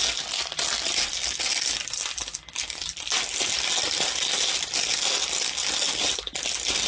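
Packaging crinkling and rustling in irregular crackles as a t-shirt is unwrapped and pulled out of it.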